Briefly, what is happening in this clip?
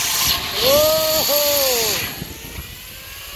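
Wind rushing past the microphone and the rumble of a zipline trolley running along its steel cable. A rider's wordless yells come over it.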